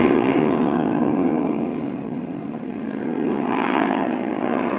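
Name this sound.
airplane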